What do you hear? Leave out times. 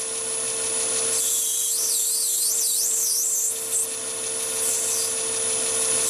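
Mini metal lathe's motor starting and winding up to a steady whine, with the chuck turning at about 800 rpm. A tool cutting the spinning brass workpiece gives three spells of shrill scraping.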